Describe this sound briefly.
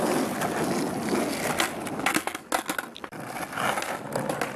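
Skateboard wheels rolling on wet asphalt, with sharp clacks of the board popping and landing during flip-trick attempts.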